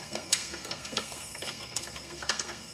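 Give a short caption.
Irregular light metal clicks and scrapes as the stainless bolts holding an LED boat light are screwed down into rivet nuts, with a faint steady high-pitched tone underneath.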